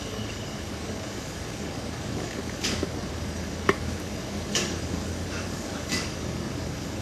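Sharp metal clicks and knocks, about six spread over several seconds, one of them ringing briefly, as a vehicle starter motor's armature and housing are fitted together by hand. A steady low hum runs underneath.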